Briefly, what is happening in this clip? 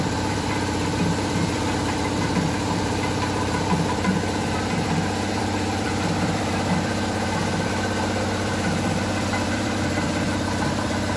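Tractor engine idling steadily, a constant running hum that does not change.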